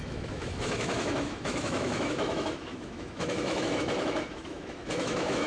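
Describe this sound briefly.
Tri-Rail commuter train running past on the tracks with a steady rumble, sounding its horn.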